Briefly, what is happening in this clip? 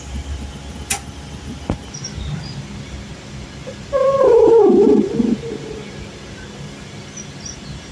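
Snow Bengal cat purring softly, a faint pulsing low rumble, with faint bird chirps in the background.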